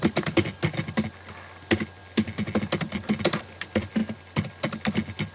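Computer keyboard keys clicking in quick, irregular keystrokes as a short message is typed, with a brief pause about a second in.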